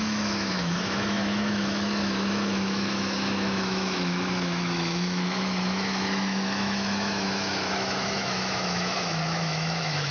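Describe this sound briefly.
International 1066 pro stock pulling tractor's turbocharged diesel engine at full throttle under the load of the sled.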